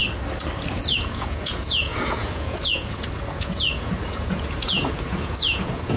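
A bird calling over and over, a short high falling note about once a second, seven times. Light clicks scattered through, one louder about one and a half seconds in.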